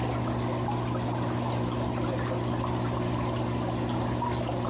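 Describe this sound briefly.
Aquarium filtration running: water trickling and bubbling with many small ticks and pops over a steady low hum from the pump.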